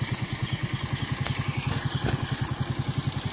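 An engine idling, a steady rapid low throb.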